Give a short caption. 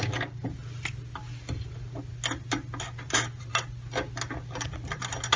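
Irregular small metallic clicks and taps from a steel mounting bracket being fitted under a tabletop and its nut turned on the threaded stud, over a steady low hum.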